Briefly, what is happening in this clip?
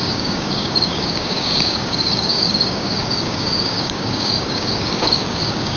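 Insects chirping steadily in a high-pitched pulsing trill, with a few soft handling sounds from a nylon rope being knotted.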